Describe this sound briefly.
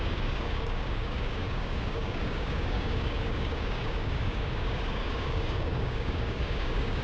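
Gravel bike rolling on a forest trail: steady noise of Panaracer GravelKing SS 38 mm tyres on gravel and wind on the microphone, with a steady hum under it.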